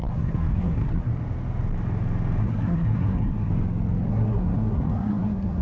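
Small car driving at a steady speed, heard from inside the cabin: a steady engine hum over tyre and road rumble.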